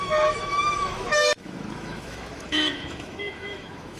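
Vehicle horns honking in street traffic. A loud short toot about one and a half seconds in cuts off abruptly, and a second, shorter toot comes near three seconds.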